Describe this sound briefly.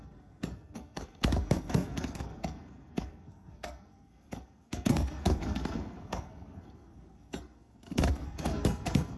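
Fireworks display: volleys of bangs from rockets and bursting shells.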